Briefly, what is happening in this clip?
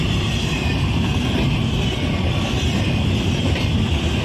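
Double-stack intermodal freight cars of a BNSF train rolling past close by, a steady, loud rush of wheels on rail.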